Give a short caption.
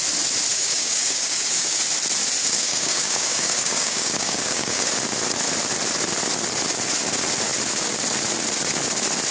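Heavy hailstorm: hailstones and rain pelting down hard and steadily, a dense crackle of countless small impacts.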